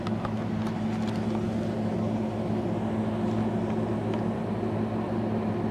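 Steady low hum with a faint background hiss, typical of room noise from an air conditioner or other running appliance. A few faint clicks sound in the first second and a half.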